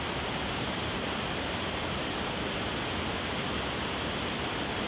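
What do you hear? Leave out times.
Waterfall: water pouring over wide rock ledges in a steady, unbroken rush.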